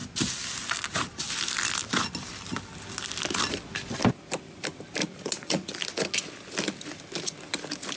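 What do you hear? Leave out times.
Hands kneading and squeezing slime, with dense, loud crackling and popping of trapped air.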